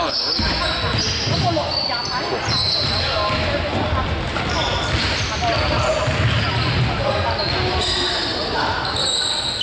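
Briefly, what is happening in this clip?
Live game sound of a basketball game in a sports hall: the ball bouncing on the wooden court, short high sneaker squeaks and players' voices calling out, all echoing in the large hall.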